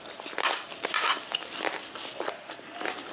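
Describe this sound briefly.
Close-miked eating sounds: irregular sharp clicks and crunches of chewing and of a metal spoon scraping and tapping against a plate as rice is scooped up.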